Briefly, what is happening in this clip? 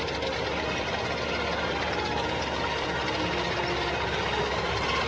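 A vehicle engine running steadily at idle.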